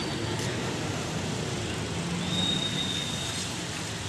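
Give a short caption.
Street ambience: a steady rumble of road traffic.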